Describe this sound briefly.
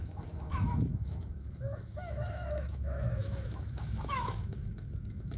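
Chickens clucking.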